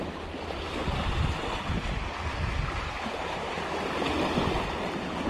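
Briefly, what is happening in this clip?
Sea waves washing against a rocky shoreline.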